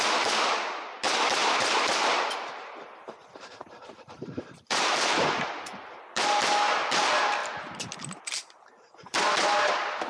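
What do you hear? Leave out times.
SIG P320 X-Compact pistol with an Icarus Precision frame and ported slide firing rapid strings of shots, several quick shots per string, with short pauses between strings. Each string leaves a long, fading echo.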